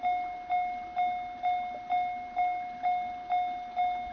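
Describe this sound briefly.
Japanese railway level crossing alarm sounding its unusual 'pen pen' tone.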